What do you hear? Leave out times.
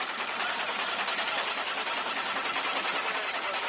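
65-horsepower Case steam traction engine running steadily under belt load, driving a sawmill: a rapid, even exhaust beat with steady steam hiss.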